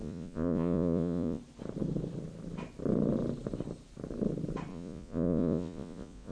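Domestic cat purring steadily, the purr swelling and fading with each breath, a louder swell about every two seconds alternating with softer ones.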